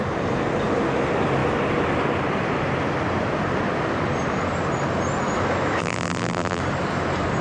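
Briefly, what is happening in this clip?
Peterbilt semi truck's diesel engine running steadily as it pulls a loaded trailer slowly past.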